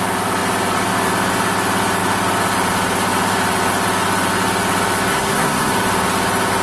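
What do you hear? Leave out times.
Bosch diesel injection pump test bench running steadily, driving a Mitsubishi 6D16 injection pump under calibration while its injectors spray diesel into the graduated measuring tubes.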